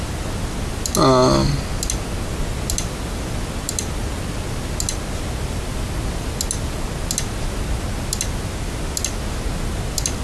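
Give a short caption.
Computer mouse clicking.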